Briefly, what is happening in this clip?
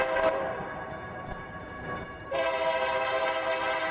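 Approaching BNSF locomotive.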